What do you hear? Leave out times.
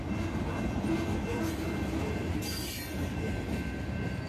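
Freight cars of a long mixed freight train rolling past at a grade crossing: a steady rumble and clatter of wheels on the rails, with a few sharp squeals or clanks along the way. The crossing signal's bell rings over it.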